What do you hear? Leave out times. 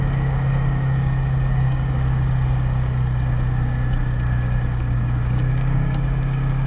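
Motorcycle engine running steadily at road speed under a continuous rush of road noise.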